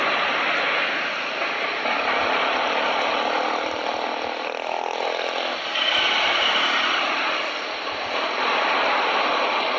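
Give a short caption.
Jet engines of an Airbus A330 airliner running as it moves along the runway: a steady, even rush of noise with no clear pitch.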